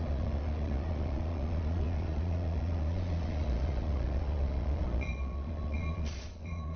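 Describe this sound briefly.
Caltrain diesel locomotive running at a station with a steady low rumble, its engine note rising as it pulls its bilevel cars away.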